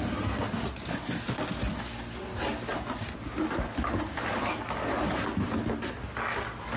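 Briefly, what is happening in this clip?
Unpacking and handling noises: plastic wrapping crinkling and rustling around a pet-carrier backpack, with scattered knocks and clicks.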